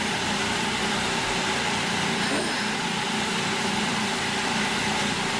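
Food processor motor running at full speed, its blade grinding horseradish and water into a paste: a loud, steady whirring hum that cuts off suddenly at the very end.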